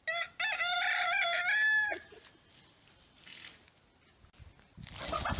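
Silkie rooster crowing once, a single cock-a-doodle-doo lasting about two seconds. From about four and a half seconds in, a loud, irregular flurry of chickens flapping their wings.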